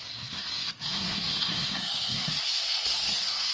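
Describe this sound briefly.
Sound-equipped N-scale GHQ Northern Pacific W3 Mikado steam locomotive running, its DCC sound decoder playing steam-engine sound with a steady hiss through the model's small speaker.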